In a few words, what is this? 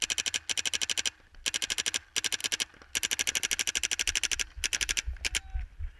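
paintball marker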